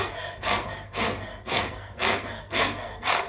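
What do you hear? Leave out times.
A woman doing breath of fire.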